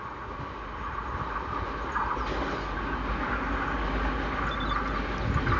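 Passenger coaches of an express train rolling away along the track: a steady rumble of wheels on the rails, with no horn.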